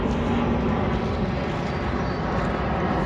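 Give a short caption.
Jet airliner flying low overhead, its engines making a steady, dense rumble with no break.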